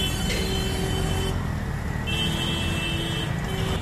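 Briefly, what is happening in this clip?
Street traffic heard from a moving open vehicle.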